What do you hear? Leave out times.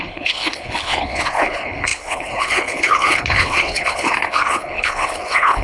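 Packed white freezer frost crunching and scraping: many quick, soft, crackly crunches.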